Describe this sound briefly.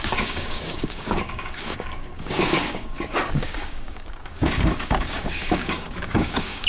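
Handling noises from a small metal-framed storage cart with a wooden drawer: scattered light knocks and clicks, with patches of rustling, as things are put into it.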